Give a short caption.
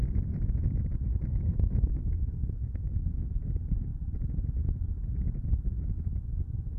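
ATV engines running: a loud, steady low rumble.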